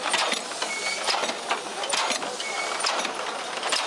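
Steam engine of a replica Cugnot steam carriage running: a steady hiss of escaping steam with rhythmic chuffs about two to three a second, and a short high squeak about once a second.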